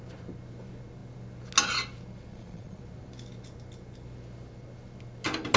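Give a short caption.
Mostly quiet.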